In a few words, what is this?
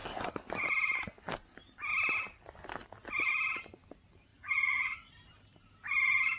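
animal call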